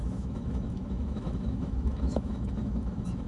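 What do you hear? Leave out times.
2001 Dodge Dakota pickup under way, heard from inside the cab: a steady engine and road rumble with a few faint sharp ticks.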